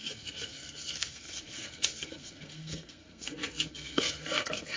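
Cardboard retail box being opened by hand and the grips slid out: irregular scraping and rubbing of cardboard, with scattered light clicks.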